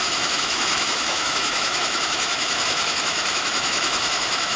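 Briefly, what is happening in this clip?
Drill press running, drilling small oil feed holes into the bearing housings of a lathe headstock casting: a steady motor and cutting noise.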